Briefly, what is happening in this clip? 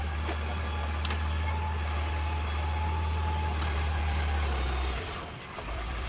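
Motor grader's diesel engine running as the machine drives down a mound of loose earth.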